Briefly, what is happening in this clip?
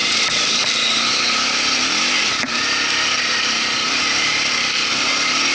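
Small off-road engine heard from on board, running under load and revving up and down with the throttle on a rough dirt trail.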